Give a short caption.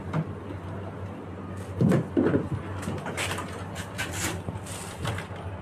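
Handling noise from wiring work on a washing machine.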